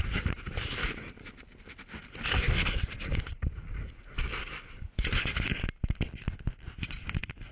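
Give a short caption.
Handling noise from a wearable action camera: jacket fabric rubbing and scraping across the microphone in several bursts.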